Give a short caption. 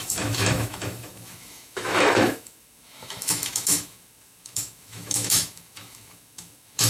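Hex keys clicking and scraping on the bolts of a 3D printer's X carriage as they are tightened: irregular small clicks and taps, with a few quick runs of clicking.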